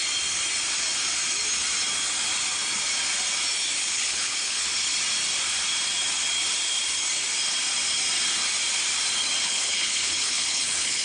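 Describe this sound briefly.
Steady hiss of escaping steam from a standing steam locomotive.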